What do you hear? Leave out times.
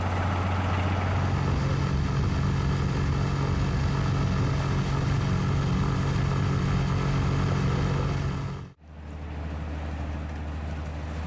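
Railway rotary snowplows running as they blast through deep snow: a steady low machine drone under the hiss of snow being thrown, which shifts in pitch several times.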